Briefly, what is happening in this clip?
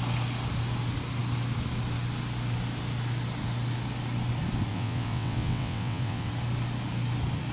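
A steady low hum under a constant rushing noise.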